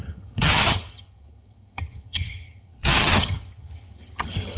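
Pliers working a loosened brake caliper piston out of its bore, with sharp metal clicks and two short, loud bursts of hiss about half a second in and again about three seconds in.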